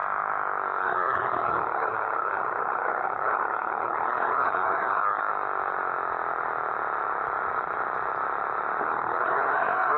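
Electric-motor-driven 3D-printed siren sounding a steady, airy wail. Its pitch wavers slowly up and down.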